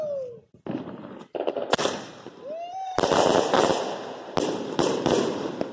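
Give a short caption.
Fireworks going off.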